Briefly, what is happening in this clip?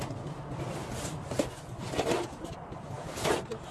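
Molded truck floor carpet being dragged and pulled back off the cab floor: an irregular run of scrapes, rustles and knocks over a steady low rumble.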